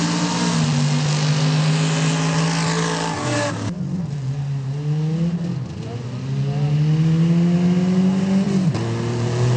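Off-road trucks drag racing side by side on a sand and dirt strip: big engines at full throttle over a hiss of spinning tyres throwing dirt. About four seconds in the sound cuts to a second pair launching, the engine pitch climbing steadily, then dropping suddenly at a gear shift near the end.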